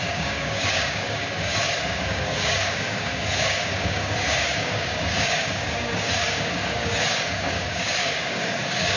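Stadium crowd and marching band with a steady din, under a bright metallic crash repeating on an even beat about once a second, like percussion or cowbells keeping a slow cadence.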